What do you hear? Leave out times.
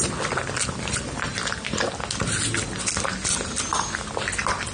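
Pitbull puppy eating dry kibble from a metal bowl: faint, irregular crunching and chewing.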